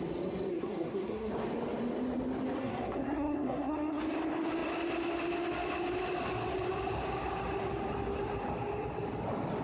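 81-717M/714M metro train accelerating out of the station: its traction motors give a whine that climbs steadily in pitch over the rumble of the wheels on the track.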